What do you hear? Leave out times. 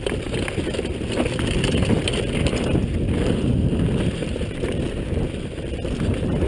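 Rumble and rattle of a downhill mountain bike running fast over a dry dirt trail, with wind buffeting the microphone and frequent knocks as the bike bounces.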